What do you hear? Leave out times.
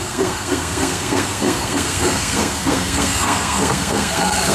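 Clover Valley Lumber Co. 2-6-6-2T Mallet tank steam locomotive No. 4 working a freight train past at close range.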